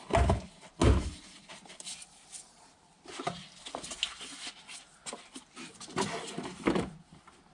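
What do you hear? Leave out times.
Plastic air filter housing and rubber intake boot of a VW T3 being handled and fitted in the engine bay: irregular hollow knocks and thuds with rustling in between.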